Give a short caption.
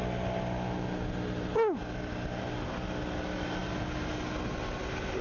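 2016 Yamaha YZF-R1M's crossplane inline-four running steadily at cruising revs under the rider, with wind and road noise.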